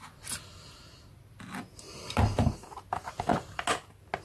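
A series of short, sharp clicks and taps, about six of them, the loudest about two and a half seconds in and near the end, as small sewing items are handled on an ironing board: dressmaking pins and a plastic bias-tape-maker case.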